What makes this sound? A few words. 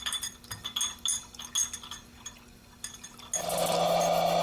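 rotary tool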